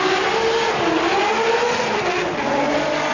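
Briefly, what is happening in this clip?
Drift car's engine revving hard, its pitch rising and falling as the throttle is worked, with tyres squealing through a smoky slide.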